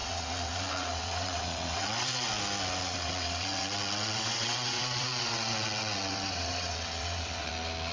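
Domestic tabby cat purring close up: a steady low rumble whose pitch rises and falls gently every couple of seconds.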